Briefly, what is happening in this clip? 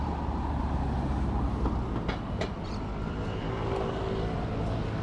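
City street traffic at a crossing: cars and a scooter passing.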